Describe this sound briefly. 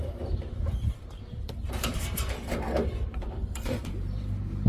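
Irregular knocks, clicks and scrapes from handling and fastening the sheet-metal housing of an evaporative air cooler as it is fixed to a wall, over a steady low rumble.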